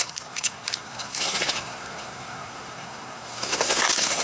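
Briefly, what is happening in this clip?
Small birds' wings fluttering in several short bursts as they fly to and from a seed feeder.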